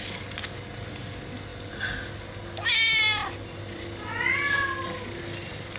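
A cat meowing three times, the first call the loudest and the second rising and falling in pitch; a faint click about half a second in.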